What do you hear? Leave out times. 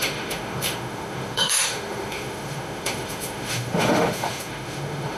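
Bypass tools, a thin steel wire and a flat insert, scraping and clicking inside a Thirard Adria euro cylinder lock: irregular light metallic clicks.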